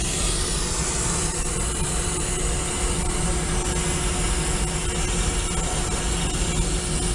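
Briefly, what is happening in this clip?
A steady low mechanical drone throughout.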